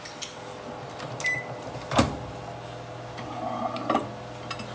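A few sharp knocks and clinks of bowls and utensils on a dining table, the loudest about two seconds in, over a steady low hum.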